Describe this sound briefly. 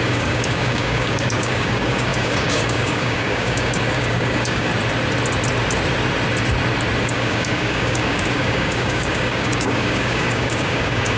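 Metal spatula working wet dental stone in a rubber mixing bowl and into an alginate impression: soft scraping with many small clicks, over a steady low hum.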